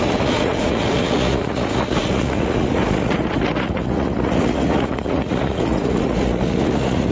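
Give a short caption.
Beker Cross 150cc motorcycle engine running under way, mixed with steady wind noise buffeting the microphone.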